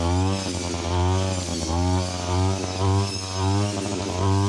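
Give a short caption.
Engine-driven brush cutter running at work in undergrowth.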